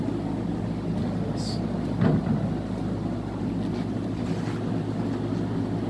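Honey bees buzzing around an opened hive in a steady drone, with one wooden knock about one and a half seconds in as a hive frame is handled.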